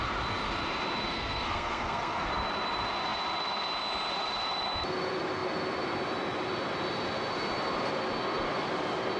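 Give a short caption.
Boeing 737-800 airliners' twin jet engines at takeoff power, a loud steady rush with a thin high whine on top.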